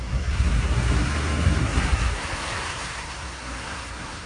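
Sea waves washing, with wind rumbling on the microphone. Both are loudest for the first two to three seconds, then ease to a softer wash.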